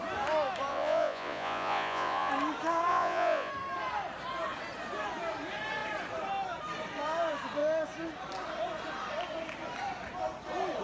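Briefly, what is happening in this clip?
Spectators at a cage fight shouting and calling out, many voices overlapping at once.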